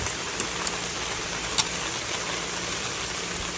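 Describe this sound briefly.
Steady rain falling, with a few short sharp taps.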